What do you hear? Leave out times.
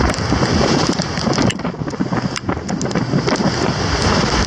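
Sea water rushing and churning along a ferry's hull in rough storm swell, with wind buffeting the microphone.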